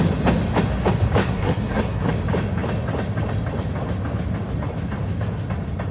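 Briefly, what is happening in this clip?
Freight train cars rolling past, their wheels clicking steadily over the rail joints.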